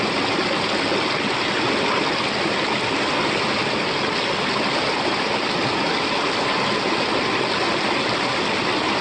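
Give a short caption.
Creek water rushing steadily down a small rocky waterfall, an even, unbroken splashing.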